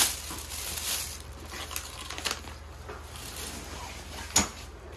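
Plastic bags and fabric luggage bags rustling and crinkling as they are rummaged through and pulled about. Two sharper bumps stand out, one just after the start and the loudest about four and a half seconds in.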